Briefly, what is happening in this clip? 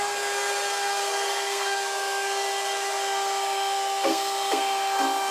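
Handheld electric router running at full speed with a steady high whine, its bit cutting a dado in wood as it is pushed along the jig.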